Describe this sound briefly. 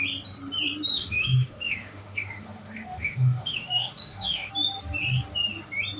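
Small birds chirping over and over in quick, short high notes.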